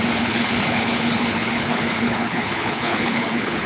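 Electric-motor-driven palm kernel oil expeller (screw press) running while crushing palm kernels: a steady, dense rattling clatter with a steady hum underneath.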